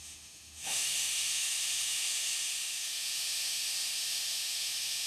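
Stovetop pressure cooker whistling: the weighted steam valve lifts about half a second in and lets out a loud, steady hiss of escaping steam, which cuts off suddenly near the end. The whistle is the sign that pressure has built up inside the cooker.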